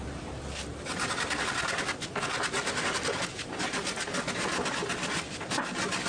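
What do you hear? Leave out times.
Steel card scraper worked by hand over a cherry tabletop, cleaning off dried glue, in quick runs of short scraping strokes with brief pauses between them.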